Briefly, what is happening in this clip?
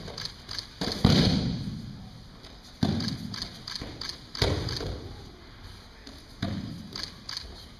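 Bodies of aikido partners hitting gym floor mats as they take falls from throws.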